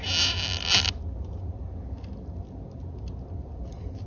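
A short scraping rustle in the first second as hands and arms shift against the inside of an open freezer, then only a few faint ticks over a steady low hum.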